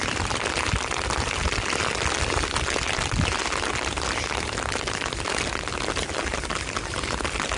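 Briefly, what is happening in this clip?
Steady rain: an even hiss of falling drops over a low, uneven rumble.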